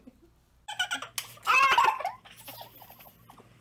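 People laughing: a loud burst of laughter starts about a second in and dies down a second later, with more laughter right at the end.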